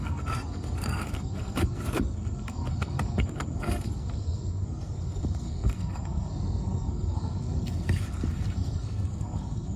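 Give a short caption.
A metal pry bar scraping and clicking against asphalt shingles as shingle tabs are worked loose and lifted, in scattered short strokes.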